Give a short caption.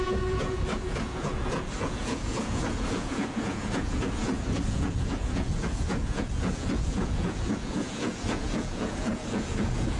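LMS Black Five 4-6-0 steam locomotive 45407 passing with its train.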